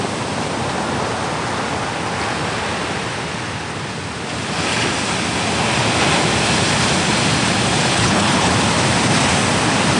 Soundscapes > Nature
Ambiance Ocean Praia dos Moinhos Loop Stereo 01
Ocean - Close/Medium Recording - Loop Recorded at Praia dos Moinhos, São Miguel. Gear: Sony PCM D100.
ambience, azores, beach, coastal, environmental, fieldrecording, foam, loop, marine, natural, nature, ocean, portugal, praiadosmoinhos, relaxation, sand, saomiguel, sea, seaside, shore, soundscape, stereo, surf, water, waves, wind